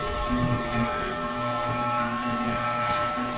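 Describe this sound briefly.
Corded electric pet clippers buzzing steadily as they trim the fur on a Miniature Schnauzer's head and neck.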